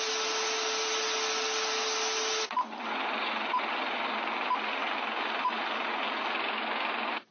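Static hiss with a steady low tone under it, cut by a click about two and a half seconds in. Then a duller hiss with four short high beeps about a second apart, stopping just before the end.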